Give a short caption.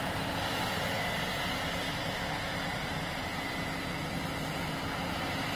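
Steady mechanical hum with a few held tones, like heavy machinery or an engine running.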